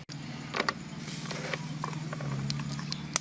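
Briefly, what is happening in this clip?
Metal tongs clinking and scraping against a wok while stirring chicken feet in water, over a steady low hum.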